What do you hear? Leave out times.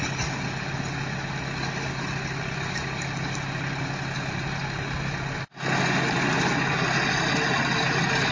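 John Deere 5050 tractor's three-cylinder diesel engine running steadily as it drives across the field with a rotavator mounted behind.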